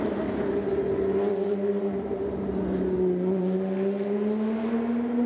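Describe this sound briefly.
Porsche 997 GT3 Cup race car's 3.6-litre flat-six at racing speed.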